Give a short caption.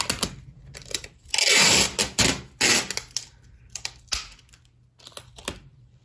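Loose, old book pages handled by hand: scattered paper rustles.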